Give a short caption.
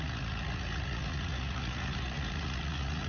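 Antique farm tractor's engine running hard and steady under heavy load as it pulls the weight-transfer sled down the track.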